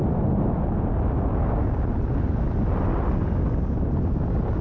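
Steady wind noise buffeting the microphone of a camera held on a selfie stick, from the airflow of a tandem paraglider in flight.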